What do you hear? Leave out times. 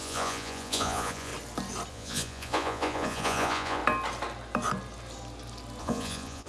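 Wooden spoon stirring and scraping French-style green beans around a cast iron skillet, with scattered knocks of the spoon against the pan over a light, steady sizzle of the beans frying.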